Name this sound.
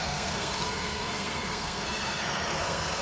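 gas torch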